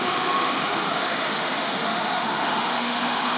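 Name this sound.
engine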